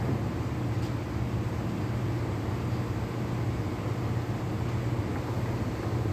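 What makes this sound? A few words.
hammer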